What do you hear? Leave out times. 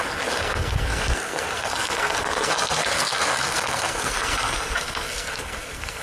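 Bicycle tyres rolling over a dirt and gravel trail: a steady crackling hiss with many small pops and crunches.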